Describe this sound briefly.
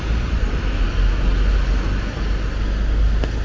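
City traffic on rain-wet streets.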